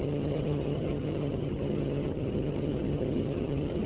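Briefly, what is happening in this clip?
2016 Porsche Boxster Spyder driving at speed, heard from a camera on its front bonnet: a steady, muffled low rumble of wind and road noise.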